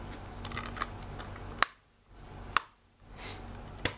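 Sharp plastic clicks from a Blu-ray case being handled, three of them about a second apart, over a faint steady hum.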